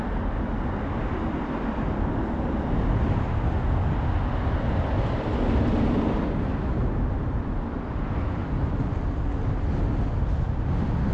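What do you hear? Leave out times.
Steady road and traffic noise from a car driving along a city street: a continuous rumble of tyres and engine.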